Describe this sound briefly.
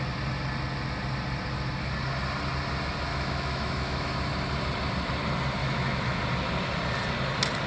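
Terex Fuchs MHL 340 material handler's diesel engine running steadily.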